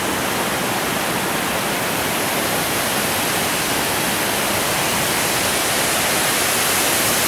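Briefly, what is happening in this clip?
Water pouring over a low concrete dam spillway, a steady even rush.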